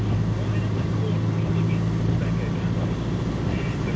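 Steady low drone of a car's engine and road noise heard from inside the moving car's cabin.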